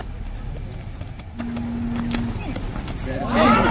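Players' voices calling across an outdoor cricket ground, faint at first and growing louder near the end, over low background noise, with a short steady hum midway.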